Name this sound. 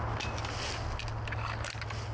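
air rifle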